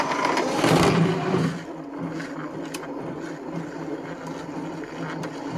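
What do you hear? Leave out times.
Bambu Lab AMS feeder motor running, drawing filament in while loading a spool.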